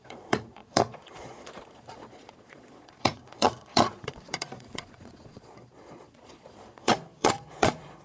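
Hammer blows driving a fence staple over bracing wire into a wooden fence post. The sharp strikes come in three spells of about three quick blows each, a few seconds apart.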